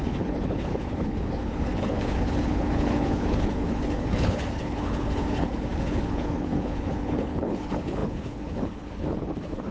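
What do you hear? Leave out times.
Inside a moving Optare Solo bus: steady running noise with a constant whine from the engine's cooling fan.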